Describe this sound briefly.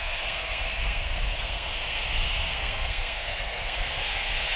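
Airbus A320-214's CFM56 jet engines running at taxi power.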